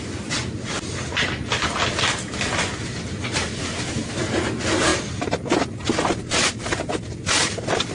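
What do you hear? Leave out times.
Plastic packaging crinkling and cardboard rustling and scraping in irregular bursts as cymbals and a stand are unpacked from cardboard boxes.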